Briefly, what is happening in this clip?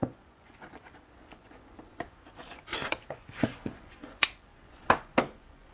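Shift linkage parts (shift rod and shift arm with bushings) clicking and clattering as they are handled and fitted together on a workbench. A string of light clicks and short rustles.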